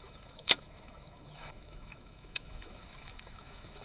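Baitcasting rod and reel being handled: one sharp, loud click about two-thirds of a second in and a fainter click a couple of seconds later, over faint wind and lapping water.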